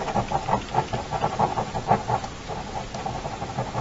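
Gel ink pen scratching on paper in a fast run of short strokes, several a second, as lines are thickened and hatched in.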